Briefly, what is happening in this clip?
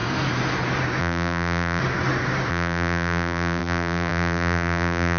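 Rogue Echo air bike's fan whooshing steadily as it is pedalled hard, with a constant low hum underneath.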